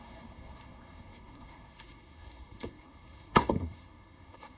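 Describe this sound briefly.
A few scattered sharp clicks and knocks from a folding knife and a piece of wood being handled.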